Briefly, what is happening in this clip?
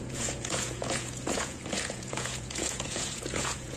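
Hands tossing wet sliced wild mushrooms in a plastic bowl to mix in the seasoning: soft, irregular squishes and light clicks of the pieces against each other and the plastic.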